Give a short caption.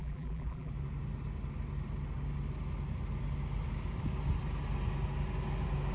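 Fendt 720 Vario tractor's six-cylinder diesel engine running under load while pulling a reversible plough. It is a steady low drone that grows steadily louder as the tractor draws near.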